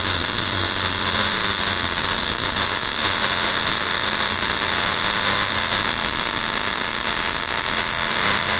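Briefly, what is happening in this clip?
Semi-automatic MIG welding arc from a DECAPOWER XTRAMIG 200SYN in synergic mode at 120 A and 17.5 V, laying a bead on 2 mm-wall square steel tube.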